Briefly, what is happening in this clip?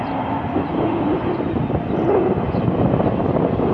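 Airbus A380-800's four jet engines droning as the airliner flies over on landing approach.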